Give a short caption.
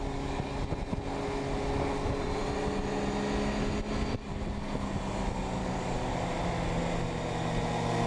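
Motorcycle engine running at road speed, heard from the rider's seat over a steady rush of wind.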